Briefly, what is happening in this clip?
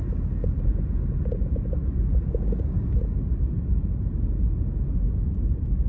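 Steady low rumble of a car driving, heard from inside the cabin: road and engine noise.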